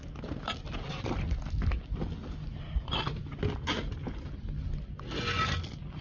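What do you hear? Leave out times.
Objects being handled.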